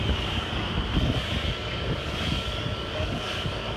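Wind buffeting the microphone over a motorboat running at speed, with the steady rush of its wake.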